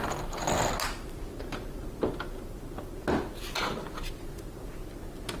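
Small plastic Lego pieces being handled and fitted on a baseplate: a soft rustle, then a handful of sharp clicks and taps, the loudest about three seconds in.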